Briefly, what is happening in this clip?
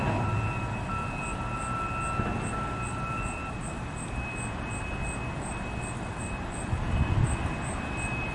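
Loaded coal train rolling past, a steady rumble of freight cars on the rails.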